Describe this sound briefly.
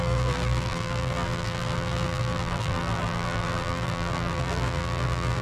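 Small engine of a hydraulic log splitter running steadily, with occasional cracks and knocks of wood as logs are split on the multi-way wedge and the split pieces are handled.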